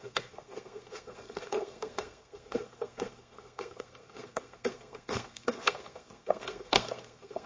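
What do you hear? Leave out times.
Irregular light clicks and scratching as fingers turn the thumbscrews of a DVI-D cable plug seated in a monitor's port, with plastic rubbing on plastic.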